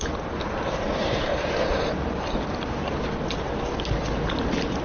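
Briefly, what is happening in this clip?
Eating by hand: chewing with lip smacks and small clicks, and fingers working rice on a steel plate, over a steady low room hum.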